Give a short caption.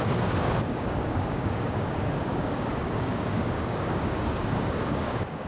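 Stream water rushing over rocks in small rapids.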